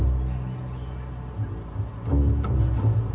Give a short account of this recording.
Brought speakers to a park with sounds of previous days playing through them. Ian playing bass on top. Recorded all together